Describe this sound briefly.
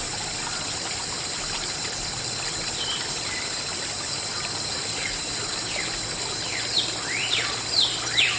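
Water pouring and trickling from a mini water pump's tube onto toy tractors, a steady splashing hiss. Short falling chirps come in small clusters several times over it.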